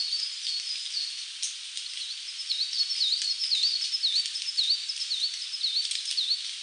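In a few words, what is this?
songbird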